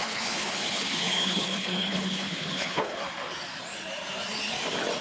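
R/C monster trucks racing on a concrete floor: a high electric-motor whine that drifts slightly in pitch, over tyre and drivetrain noise, with a single sharp knock about two and a half seconds in.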